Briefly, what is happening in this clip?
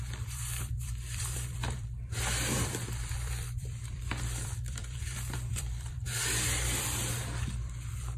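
Hands rubbing and sweeping crushed floral foam crumbs and shards of dried paste coating across a flat surface: a continuous gritty scratching dotted with many small crackles.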